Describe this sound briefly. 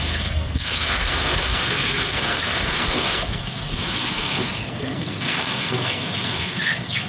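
Water spraying from a garden hose trigger nozzle onto a puppy's wet fur and the concrete, a hissing spray that breaks off briefly and comes back many times.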